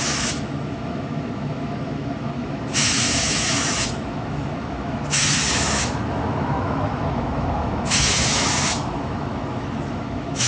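Harbor Freight gravity-feed paint spray gun, on compressed air, spraying single-stage 2K urethane in short hissing bursts of about a second each, every two to three seconds: a test spray to check the mix and spray pattern.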